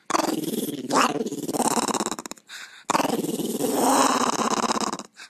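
Small white long-haired dog growling in two long, rough stretches of about two seconds each, with a short pause between them.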